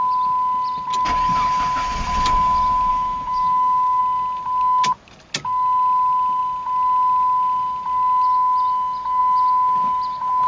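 Chrysler PT Cruiser's warning chime sounding a steady high beep that swells about once a second; it stops for a moment around six seconds, between sharp clicks, then carries on. The cause of the beeping is not known.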